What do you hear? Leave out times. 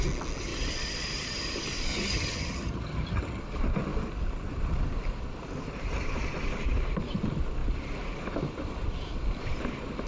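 Wind buffeting the microphone over choppy sea water.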